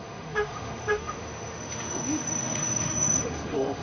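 Two short horn beeps about half a second apart, followed by a faint, thin, high steady whine that cuts off shortly before the end.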